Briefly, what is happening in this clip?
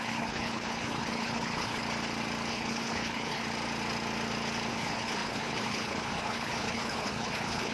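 Bandsaw mill running steadily as its blade saws lengthwise through a hardwood log, cutting a slab, with an even, unbroken machine sound and a constant low hum.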